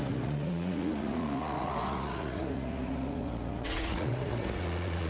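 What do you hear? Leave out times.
McLaren 12C's 3.8-litre twin-turbo V8 being revved while stationary.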